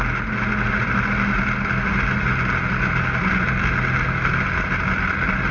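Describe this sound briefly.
Snowmobile engine running at a steady cruising speed, with a constant rushing hiss.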